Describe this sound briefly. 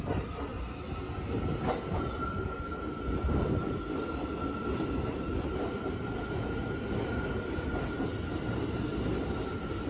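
New York City Subway J train pulling into an underground station.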